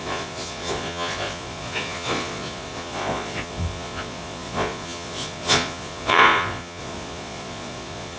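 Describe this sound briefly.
Trading cards being handled and shuffled by hand: faint scattered clicks and rustles of card stock.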